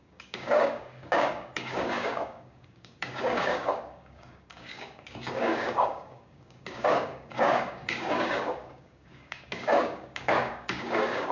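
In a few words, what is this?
ladle stirring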